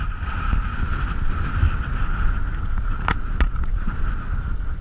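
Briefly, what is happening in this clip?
Wind buffeting the camera's microphone as a low rumble.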